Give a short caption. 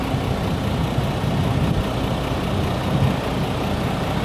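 The diesel engine of a MAN TGS 32.400 concrete mixer truck idling steadily.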